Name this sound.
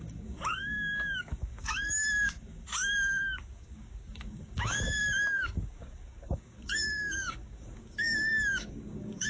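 kitten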